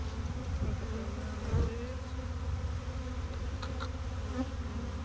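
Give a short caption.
A honeybee swarm buzzing steadily as a clustered mass.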